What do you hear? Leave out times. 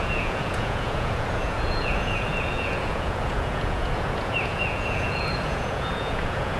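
Wild turkey gobbling in the distance from its roost, over gusty wind on the microphone.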